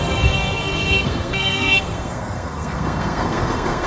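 Road traffic running steadily, with a vehicle horn honking twice: a longer honk at the start and a short one about one and a half seconds in.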